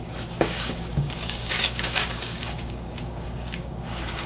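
Cardboard shipping box being pulled open by hand: the cardboard and paper packing rustle, crinkle and tear in irregular bursts, with a light knock about half a second in.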